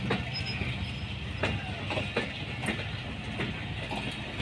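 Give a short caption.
Pakistan Railways passenger coaches running past close by, the wheels clattering over rail joints in a dense, irregular run of clicks over a continuous rumble and a steady high hiss from wheels on rail.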